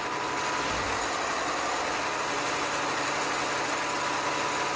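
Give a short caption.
Mack concrete pump truck's diesel engine running steadily.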